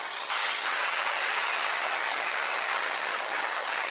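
Spectators applauding after a point, swelling about half a second in and easing off near the end.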